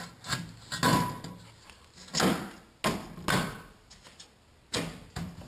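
About five sharp knocks, a second or so apart, with softer scraping and handling in between, as the end piece of a garage door panel is worked into place on the panel's cut edge and slid under its rubber gasket.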